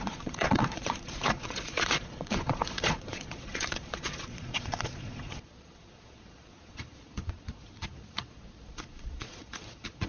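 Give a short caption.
Slime being squeezed, stretched and pulled apart by hand: sticky crackling, crunching and tearing with bursts of small pops.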